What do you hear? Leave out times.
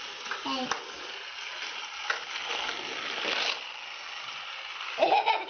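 Battery-powered toy jeep running along a flexible plastic snap-together track, its small motor and gears whirring steadily.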